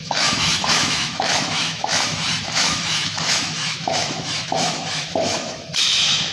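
A long latex modelling balloon being inflated with rhythmic pumped strokes of air: a hiss about every half second or so, each ending in a short falling squeak. A louder, longer rush of air about six seconds in.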